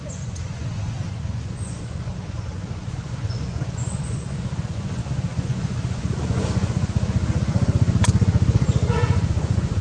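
Low engine rumble of a vehicle, growing louder in the second half and easing off slightly near the end. There is one sharp click about eight seconds in.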